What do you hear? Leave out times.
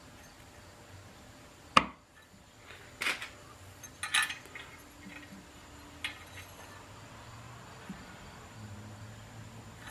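A handful of sharp metallic clicks and clinks as the apply piston housing of a 47RE automatic transmission is pressed by hand onto its gasket on the case and worked into line.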